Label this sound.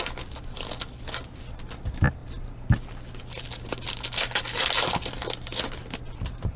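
foil wrapper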